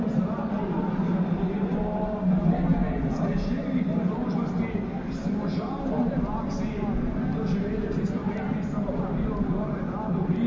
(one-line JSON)
{"title": "Grajski trg, Maribor, Slovenia - corners for one minute", "date": "2012-08-22 22:38:00", "description": "one minute for this corner: Grajski trg 5", "latitude": "46.56", "longitude": "15.65", "altitude": "275", "timezone": "Europe/Ljubljana"}